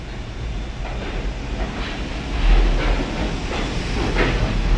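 R42 subway train departing the station, its steel cars rolling past with a steady low rumble and repeated clacks of the wheels over rail joints, growing louder about two and a half seconds in.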